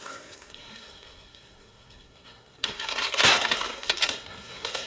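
Wooden branches cracking and snapping as they are broken off a snow-covered tree: a loud crashing break about three seconds in, followed by a few sharper separate cracks.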